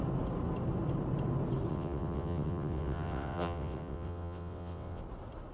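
Car cabin road and engine noise as heard by a dashboard camera, a steady low rumble that slowly dies away as the car slows, with faint regular ticking. There is a sharp click just after the start and a brief louder burst about three and a half seconds in.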